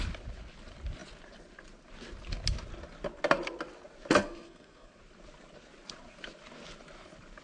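Mountain bike riding over a rough dirt trail: leafy brush swishes against the camera for a moment at the start, then the tyres roll over dirt with the bike's frame and chain rattling over bumps, a few sharp knocks about halfway through.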